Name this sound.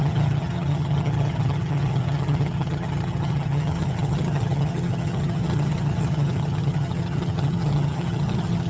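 car engine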